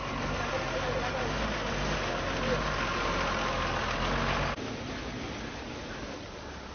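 Tata bus's diesel engine running as the bus creeps slowly past at close range, a steady low engine note. It cuts off abruptly about four and a half seconds in, leaving quieter outdoor sound with voices.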